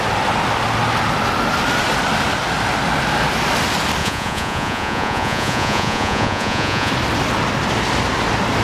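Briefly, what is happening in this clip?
Emergency vehicle siren.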